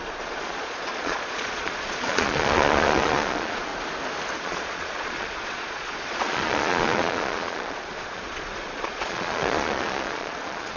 Kıran Mahallesi, Menteşe/Muğla, Turkey - Waves
Karya Beach Camp, night time, sounds of waves